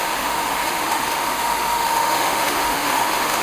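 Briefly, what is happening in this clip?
Plastic film washing line running: motors, conveyors and a washing tank churning water and film flakes, a steady machine noise with a faint high whine running through it.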